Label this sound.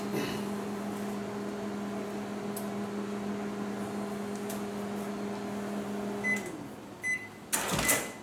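microwave oven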